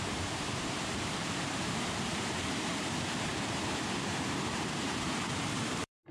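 A clear forest creek cascading over rocks in a small waterfall: a steady rush of water that cuts off suddenly near the end, leaving a faint low hum.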